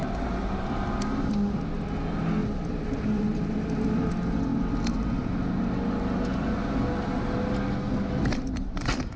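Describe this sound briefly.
Turbocharged Abarth 595's four-cylinder engine running under load at track speed, its note shifting up and down as the car accelerates and changes gear.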